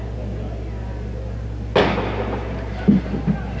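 A starting gun fired once to start a 1500 m race: a single sharp crack about two seconds in, with a short ringing tail.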